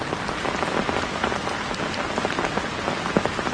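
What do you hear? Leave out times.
Steady heavy rain falling, with a dense scatter of individual drop hits.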